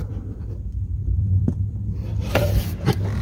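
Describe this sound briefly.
Light rubbing and scraping with a few soft clicks, as a hand and camera are worked down among corrugated plastic wire looms in an engine bay, over a low steady hum.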